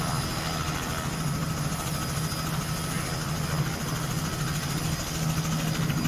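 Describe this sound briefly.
Light helicopter's engine and main rotor running steadily on the ground.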